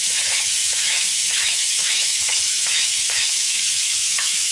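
Diced onion, celery and carrots sizzling as they hit hot oil and butter in an enameled cast iron pot. A wooden spoon scrapes and taps them off a silicone mat and against the pot, several times.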